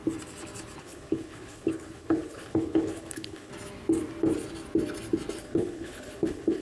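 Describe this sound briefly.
Marker writing on a whiteboard.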